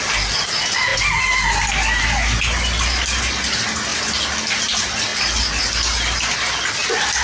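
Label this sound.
rooster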